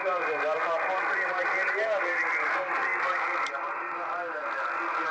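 Amateur radio voice on the 20-metre band played through a shortwave receiver: indistinct single-sideband speech in a narrow, thin band over steady hiss, with a brief click about three seconds in.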